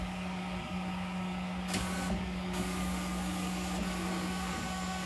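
Voron Trident 3D printer's stepper motors driving the gantry and toolhead carriage: a whine that steps in pitch as the moves change, over a constant low hum. A click comes at the start and another about two seconds in.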